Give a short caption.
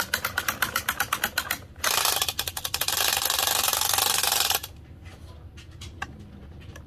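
Vintage Mister Screwball Jr wind-up toy's clockwork mechanism running: rapid, even clicking in four stretches broken by short pauses.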